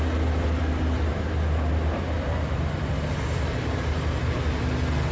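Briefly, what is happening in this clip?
Caterpillar hydraulic excavator's diesel engine running steadily under working load as it digs soil and swings its bucket, a deep, even drone.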